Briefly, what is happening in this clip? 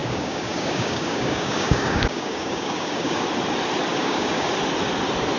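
Sea surf washing on a rocky shore, with wind rushing over the microphone.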